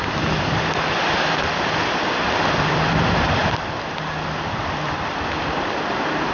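Wind buffeting the microphone over a rushing noise of sea surf, easing suddenly a little past halfway, with a faint steady low hum underneath.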